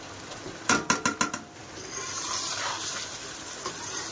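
A metal spatula clinks several times against a metal plate and kadhai, about a second in, as fried fish pieces are scraped into the pan; after that a steady sizzle as the fish is stirred and fried in the masala.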